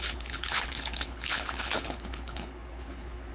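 Wrapper of a trading-card pack being torn open by hand, its crinkling coming in a few irregular bursts, strongest in the first half.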